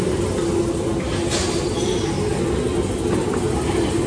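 Steady low mechanical hum with a constant drone, and a brief hiss about one and a half seconds in.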